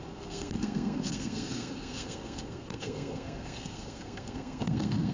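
Aikido breakfalls on mats: three sharp slaps of bodies and arms hitting the tatami about two seconds apart, the first and last with a heavier thud.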